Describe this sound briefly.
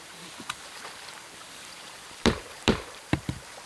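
Axe blows chopping into wood.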